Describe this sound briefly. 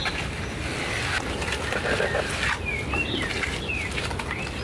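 Birds chirping in short repeated notes over soft scraping and occasional sharp taps as wet mud is pressed and smoothed onto a stick-frame wall with a trowel.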